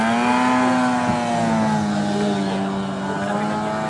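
Racing speedboat engine running at high revs. Its note climbs just before and holds high and steady, easing slightly lower later on.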